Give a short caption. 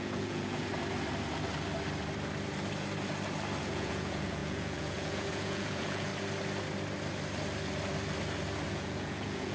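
Diesel engines of a self-loading concrete mixer and a telescopic handler running steadily.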